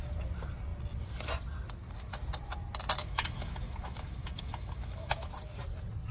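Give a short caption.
Scattered light metallic clinks, taps and rubbing as a thermostat, its housing cover, bolts and hand tools are handled and fitted to an engine.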